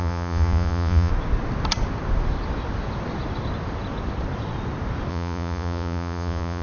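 A single shot from an Umarex Gauntlet 2 .22 PCP air rifle, a sharp crack about two seconds in, over a steady low rumble.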